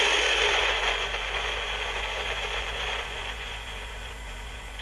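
Siemens Trabant RC 601 portable cassette recorder switched into playback, its small built-in speaker giving a rushing, hiss-like sound without a clear tune. It starts suddenly, is loudest in the first second and slowly fades. This is a playback test on an external 5 V supply with a too-tight replacement belt, which the owner thinks could be overloading the motor and making the playback speed slowly drop.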